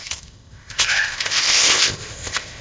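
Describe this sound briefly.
Rustling and crinkling of paper, plastic and foil debris being disturbed, in two spells.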